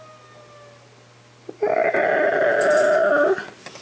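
Tabby cat giving one long, drawn-out meow that starts about two seconds in and lasts nearly two seconds.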